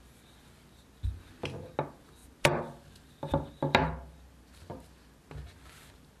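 Wooden rolling pin rolling out bread dough on a countertop. After a quiet start, about a second in comes a run of wooden knocks and rolling rumbles, loudest around the middle, then a few lighter taps.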